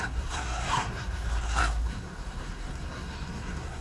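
Traxxas X-Maxx RC monster truck's Hobbywing Max5 800kV brushless motor and drivetrain whining, rising and falling in pitch several times as the throttle is worked in the first two seconds, then fading. A steady low rumble runs underneath.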